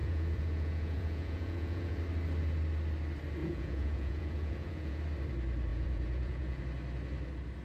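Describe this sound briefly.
Scania L113CRL bus's rear-mounted six-cylinder diesel engine, heard from the rear seats.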